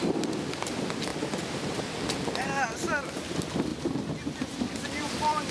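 Steady outdoor noise of wind buffeting the camera microphone, with distant voices calling out a few times about halfway through and again near the end.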